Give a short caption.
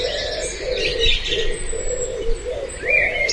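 Several birds chirping and singing, their calls overlapping.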